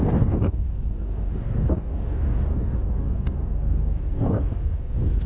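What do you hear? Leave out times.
Small fishing boat's engine running under way, a steady hum under wind buffeting the microphone and water rushing past the hull.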